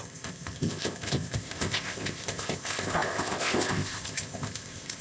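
Steady low hum of a boat engine running, with scattered small clicks and knocks over it.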